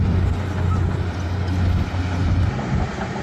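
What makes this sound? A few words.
diesel engine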